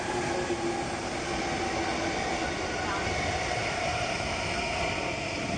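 MTR East Rail Line electric train pulling into a station platform and running past close by: a steady rumble of wheels on rail with whining motor tones that shift in pitch.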